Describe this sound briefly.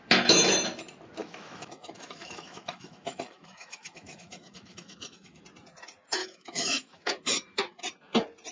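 Spanner winding a nut along a threaded-bar bearing press, drawing a new wheel bearing into a motorcycle front hub: irregular metal rasping and clicking strokes.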